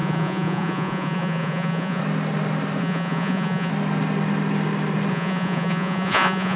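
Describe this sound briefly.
Samsung microwave oven running with a steady hum while heating metal inside.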